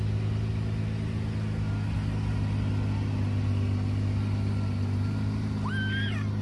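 Ferrari Testarossa's flat-12 engine running steadily at low revs as the car creeps past, with no revving.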